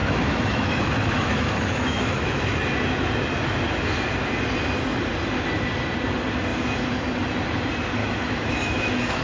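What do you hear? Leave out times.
Intermodal freight train's cars rolling past on the rails.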